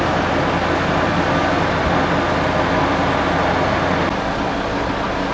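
Engine of a mobile boat hoist (travel lift) running steadily while it holds a sailboat in its slings; its deepest hum drops away about three and a half seconds in.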